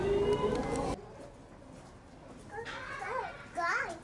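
Visitors talking, children among them. A louder stretch of chatter cuts off abruptly about a second in, and near the end a child's high voice rises and falls.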